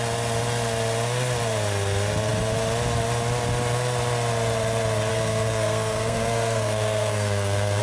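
Stihl MS 170 two-stroke gasoline chainsaw running at full throttle under load as its chain cuts through a stack of softwood 4x4s. The engine note holds steady, sagging slightly in pitch about two seconds in and then recovering.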